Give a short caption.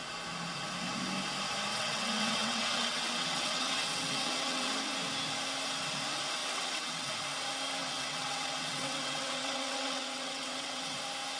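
CNC router's two spindles engraving letters into a wooden sheet: a steady high whine over a hiss of cutting and rushing air.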